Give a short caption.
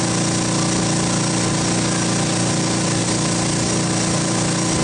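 MasterCraft X2 ski boat's inboard engine running steadily under load while towing a slalom skier.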